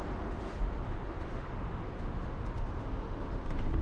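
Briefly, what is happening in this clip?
Street traffic and road noise heard from a moving electric scooter: a steady low rumble, with faint whines that rise and fall in pitch and a few light ticks.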